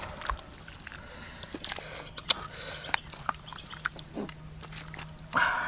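Wooden spatula clicking and scraping against a metal wok as a pan of chicken is stirred, with a short, loud animal call near the end.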